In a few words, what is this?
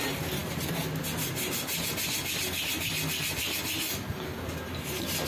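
rasping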